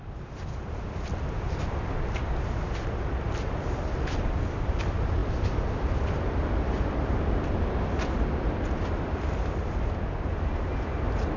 台東縣台東市 - The beach at night
Sitting on the beach, The sound of the waves at night, Zoom H6 M/S